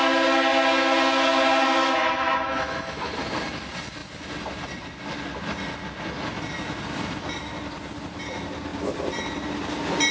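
CN GE C40-8W freight locomotive's Leslie RS3L three-chime air horn sounding a long chord that stops about two seconds in. The train's running noise then builds as it approaches, with two short horn toots near the end as the locomotive comes past.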